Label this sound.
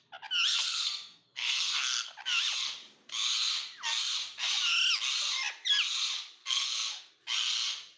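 parakeet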